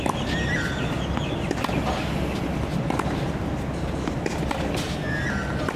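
Tennis balls being struck by a racket and bouncing on a hard court: a string of sharp pops every second or so during a groundstroke rally.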